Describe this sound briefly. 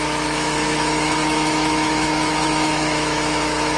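Countertop blender grinding oats into a powder (oat flour). The motor starts abruptly and speeds up.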